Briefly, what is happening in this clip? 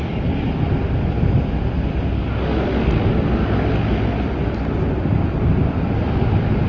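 Bombardier CL-415 water bomber's two Pratt & Whitney Canada PW123AF turboprop engines running steadily at taxi power, propellers turning, as the aircraft rolls past.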